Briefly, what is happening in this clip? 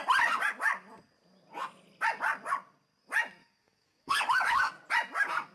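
Small pinscher dogs barking angrily.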